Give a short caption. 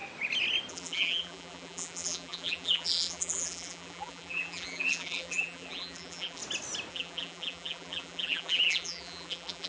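Birdsong laid on as a background sound track: small birds chirping and trilling in quick runs of short high notes, with brief gaps between the runs.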